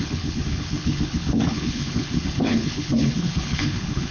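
Chopped carrot and green capsicum sizzling in hot oil in a black frying pan on high heat, stirred with a wooden spatula. The spatula scrapes across the pan in a few separate strokes over the steady sizzle.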